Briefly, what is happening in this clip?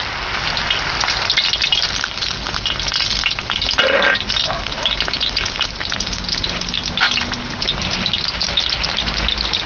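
Seed hotteok frying in oil on a cast-iron pot-lid griddle: a steady sizzle with crackling spatter.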